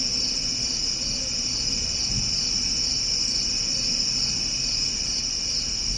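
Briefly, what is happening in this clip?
Steady chorus of crickets trilling in several high, unbroken bands.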